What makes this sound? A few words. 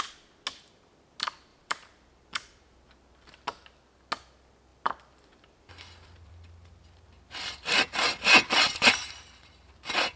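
bow saw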